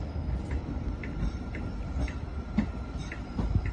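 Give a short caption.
Gatwick Express Class 387 electric train rolling slowly in over the station pointwork: a low rumble that fades as it slows.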